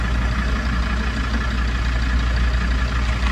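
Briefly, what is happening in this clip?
An engine idling: a steady, even low hum that holds without change, heard from inside a car.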